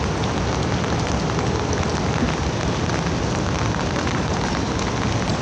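Steady rain falling, with many small raindrop ticks throughout.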